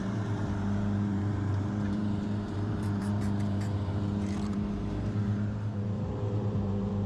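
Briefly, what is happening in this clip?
A small engine running steadily, its low drone pulsing at a regular beat, with scattered clicks and knocks over it.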